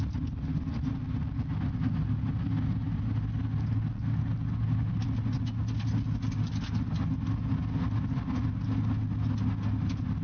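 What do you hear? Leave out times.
Steady low road and tyre rumble with a constant hum, heard inside a car being towed along a road.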